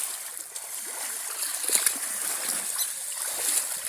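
Water splashing and sloshing around a man's legs as he wades in a shallow pond hauling in a fishing line, a continuous wash with a few sharper splashes, the clearest about two seconds in.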